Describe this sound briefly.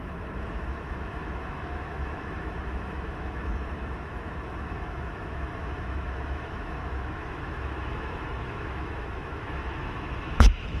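Airflow buffeting the microphone of a paraglider pilot's harness-mounted camera in gliding flight: a steady, deep rumbling rush.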